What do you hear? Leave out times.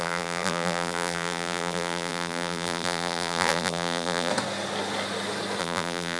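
OO gauge model diesel locomotive running along the track, its small electric motor a faint steady hum, with a few light clicks.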